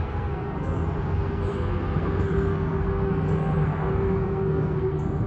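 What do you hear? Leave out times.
The drone of a distant vehicle.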